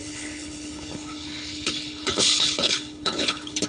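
Long metal ladle stirring sugar and water in a steel pot, scraping and clinking against the pot's sides in quick irregular strokes that start about two seconds in. A low steady hum runs underneath.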